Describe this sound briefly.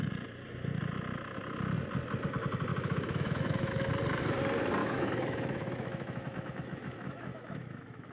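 Power tiller's single-cylinder diesel engine running under load as it pulls a plough through tight soil, a rapid, even knock.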